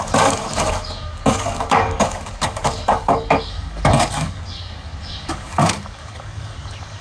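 An irregular string of sharp knocks and clatters, about a dozen over five seconds, then only faint background.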